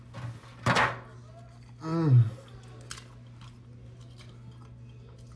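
A person eating: one loud, short crunch of a bite into a tortilla chip about a second in, then a short hummed 'mm' that falls in pitch, and a light click of a glass dish a little later. A faint steady hum underneath.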